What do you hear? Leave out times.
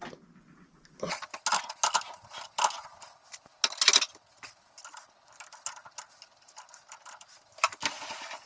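Atlas metal lathe machining a small metal hood-latch part.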